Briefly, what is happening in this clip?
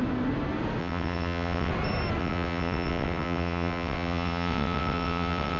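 Onboard audio of an AtomRC Dolphin FPV plane in flight.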